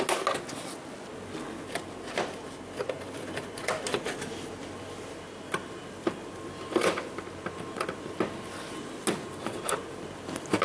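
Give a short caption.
Plastic push clips on a plastic top cover being pried up with a metal panel clip tool: irregular clicks and taps, some much sharper than others.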